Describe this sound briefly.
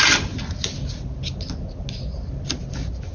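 Handling of paper sticker sheets and planner pages on a desk: scattered light ticks and rustles.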